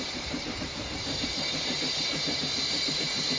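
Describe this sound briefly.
A 760 mm narrow-gauge steam train hauled by a 1906 Krauss steam locomotive runs past, growing louder as the carriages roll by with wheels clicking over the rail joints.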